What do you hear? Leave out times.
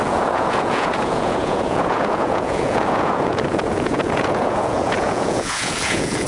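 Wind rushing over the camera microphone and skis scraping across the snow during a downhill ski run.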